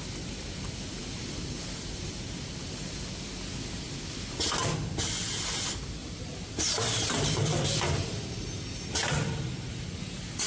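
Pneumatic packing unit of a hand towel machine firing in short, sharp hisses of released air, four times over about six seconds, the second lasting about a second. Under them runs the steady hum of the running machine line.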